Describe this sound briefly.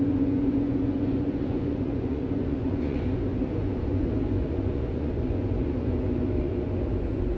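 Berlin U-Bahn H01-series train running between stations, heard from on board. Steady wheel-on-rail rumble and running noise with a low motor hum that drifts slowly in pitch.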